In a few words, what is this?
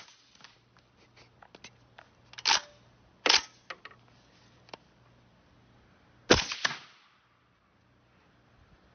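rifle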